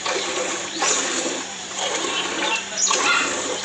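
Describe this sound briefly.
Milk squirting from a water buffalo's teats into a steel bucket with each squeeze of hand milking, a repeated hissing spray.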